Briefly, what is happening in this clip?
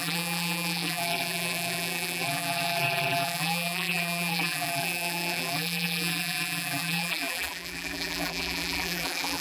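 Stihl two-stroke chainsaw cutting through a log. The engine pitch rises and dips again and again as the chain bites into the wood.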